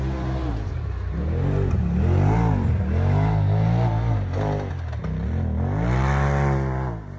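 Side-by-side UTV engine revving hard and backing off again and again during a hill climb run, its pitch rising and falling about five times, with the longest, loudest pulls near the middle and near the end.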